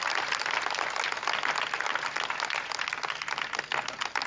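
Crowd applauding: many hands clapping in a dense, even patter.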